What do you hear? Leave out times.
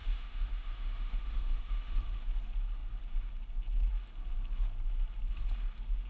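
Wind buffeting the action camera's microphone over the crunch and rattle of a mountain bike's tyres rolling fast down a gravel track.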